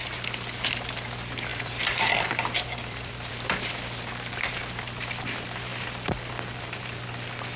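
Playing cards being dealt and handled on a table: scattered light taps and flicks at irregular intervals, over a steady low hum.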